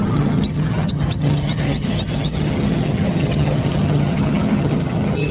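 Steady low rumble of road traffic, with a quick run of about ten thin, rising squeaky calls in the first half from munia nestlings in their grass nest.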